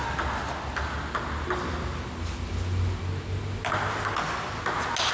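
Table tennis rally: the plastic ball clicking off the bats and the table in an irregular quick series, with the sharpest hits near the end, over a low steady hum.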